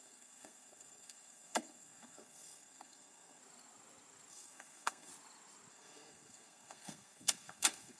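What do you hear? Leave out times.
Insects buzzing and chirping steadily.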